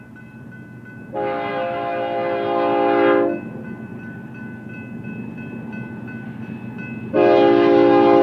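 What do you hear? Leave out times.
Grade-crossing warning bell ringing steadily under the low rumble of an approaching diesel freight train that grows louder.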